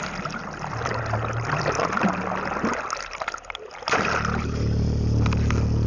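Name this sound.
outboard motor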